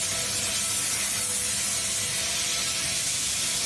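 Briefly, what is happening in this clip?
Tissue-paper converting machinery running: a steady mechanical hiss and hum with a few steady whining tones, unchanging throughout.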